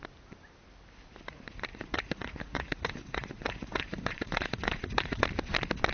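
Rapid clicking, crackling and rustling from a small camera strapped to a cairn terrier as the dog runs through vegetation: the camera knocking and rubbing against the dog and brushing past foliage. It gets busier and louder from about one and a half seconds in.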